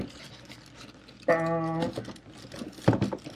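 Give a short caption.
A cardboard box being cut and pried open by hand: repeated scraping, tapping and tearing of cardboard and tape.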